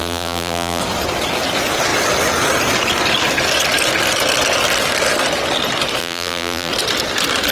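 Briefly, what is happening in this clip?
O gauge model train running on a garden track, its wheels rattling and clicking over the rails. It grows steadily louder as it approaches and passes close by.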